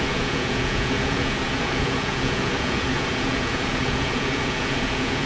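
Steady mechanical hum and hiss from running machinery, even throughout with no knocks or clanks.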